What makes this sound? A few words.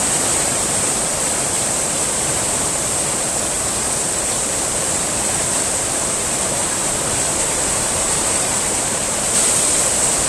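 rain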